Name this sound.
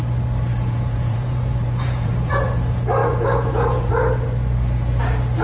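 dog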